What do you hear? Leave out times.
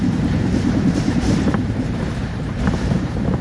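City bus interior on the move: a steady low engine and road rumble.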